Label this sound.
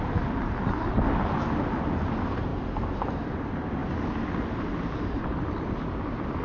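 street ambience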